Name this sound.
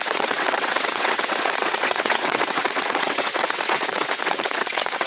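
rain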